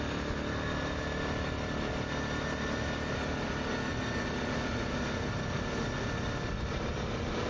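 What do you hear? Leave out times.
ATV engine running steadily at cruising speed, heard from the rider's seat, with tyre and wind noise from riding a gravel road.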